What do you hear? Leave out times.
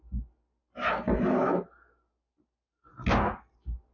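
Plastic artificial floral stems rustling as they are handled and picked up from the table, in three short bursts, with a couple of low knocks on the tabletop.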